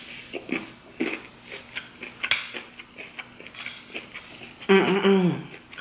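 Close-miked chewing of a mouthful of buttered rice and fried soft-shell crab, with small clicks of a fork against the plate. About four and a half seconds in, a loud voice sound comes twice, falling in pitch.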